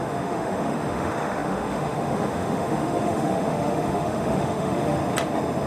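Steady rushing of steam escaping from an opened plywood steam box heated well over 200 degrees, with one light knock about five seconds in.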